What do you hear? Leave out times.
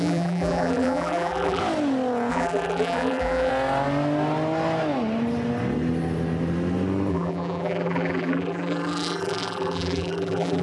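A car drifting in circles, its engine revving up and falling back again and again, with tires squealing on the asphalt.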